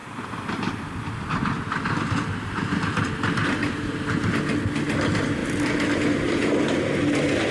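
Ohmi Railway two-car electric train (set 104F) running along the line, with a steady hum and clattering wheels. It grows steadily louder as it approaches and draws level.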